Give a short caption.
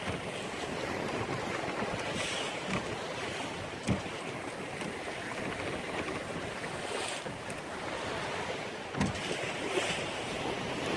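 Wind and rough chop rushing past a small sailboat, with wind buffeting the microphone.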